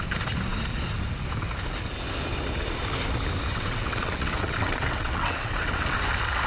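Wind buffeting the camera's microphone as a mountain bike rolls downhill, a steady heavy rumble, with the tyres rolling over dirt and gravel and a few small knocks from the bike.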